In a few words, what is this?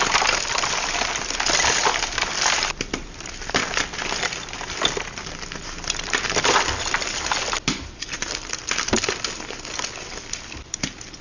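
gym chalk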